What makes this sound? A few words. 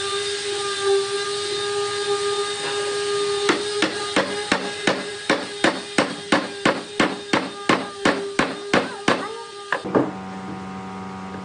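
hammer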